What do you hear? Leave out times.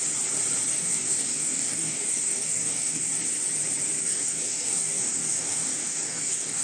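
CIL-SP-C toilet paper and kitchen towel making machine running steadily: a constant mechanical hum with a steady high-pitched whine over it.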